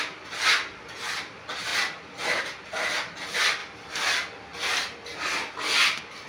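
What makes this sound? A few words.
trowel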